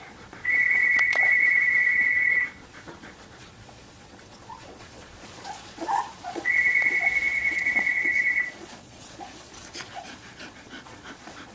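Young Samoyed puppy whining: two long, steady high whines of about two seconds each, several seconds apart, with small squeaks and fussing from the nursing litter in between.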